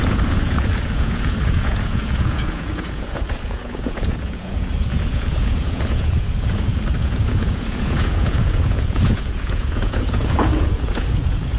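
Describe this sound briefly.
Wind buffeting the microphone over the rumble of an e-bike riding a rough dirt trail, with a few sharp knocks from the bike over rocks and roots.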